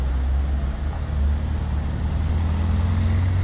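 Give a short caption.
Steady low rumble of a car driving slowly, engine and road noise heard from the car itself.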